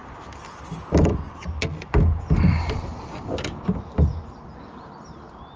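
Several knocks and thumps of handling in a kayak while a smallmouth bass is unhooked from a crankbait, clustered between about one and four and a half seconds in, with a short rustle near three seconds.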